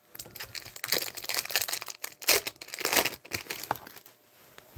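Foil wrapper of a hockey card pack crinkling and tearing as it is ripped open by hand, in irregular crackly bursts that die away after about four seconds.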